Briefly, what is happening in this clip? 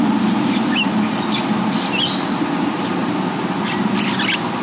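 Mynas calling: many short, scattered chirps and chatters from a flock, over a steady low hum.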